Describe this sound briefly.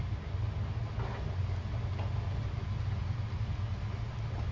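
Wooden spoon stirring thick ground-meat sauce in a metal pan.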